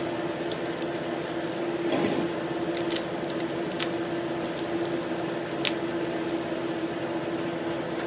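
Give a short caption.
Cellophane-wrapped chocolates crinkling, with scattered small clicks, as they are handled and set on a tray. A steady hum runs underneath.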